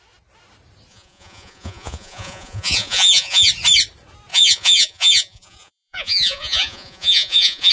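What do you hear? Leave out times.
White ringneck parakeet hen and her nestlings calling in a nest box.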